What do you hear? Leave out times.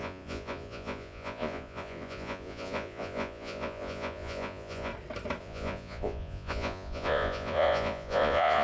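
A paddle stirring thick rice-flour batter into jaggery syrup in a pan.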